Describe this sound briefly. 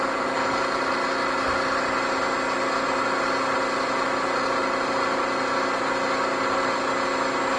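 Milling machine spindle running steadily as it spins an edge finder: a steady whir with a few fixed tones.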